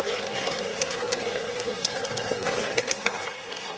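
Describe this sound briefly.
Hard wheels rolling over rough asphalt: a continuous grinding rumble full of clicks and rattles.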